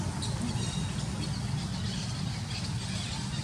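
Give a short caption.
Steady low rumble of outdoor background noise.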